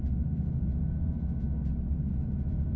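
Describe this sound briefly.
A passenger ferry's engines drone steadily under way, with a thin steady whine above the low rumble, mixed with rushing wind and water from the wake.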